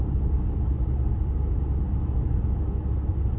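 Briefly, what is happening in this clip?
Steady low rumble of a moving road vehicle, the continuous road and engine noise of travel by car.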